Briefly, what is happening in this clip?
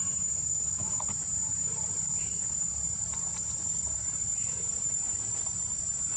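A steady, high-pitched insect drone that holds one even pitch without a break, over a low rumble.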